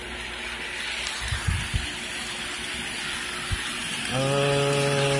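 Model diesel locomotive running along sectional track, its motor and wheels growing louder as it approaches, with a few soft knocks. About four seconds in comes a steady, single-pitched horn blast lasting about a second and a half, from the locomotive's sound system.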